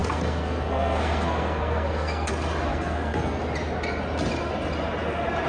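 Badminton rally: a racket hitting a shuttlecock several times, sharp cracks roughly once a second, in a big echoing indoor hall with a steady low hum underneath.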